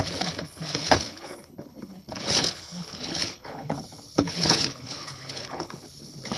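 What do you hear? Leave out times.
Drain inspection camera's push rod being fed by hand into a PVC sewer pipe.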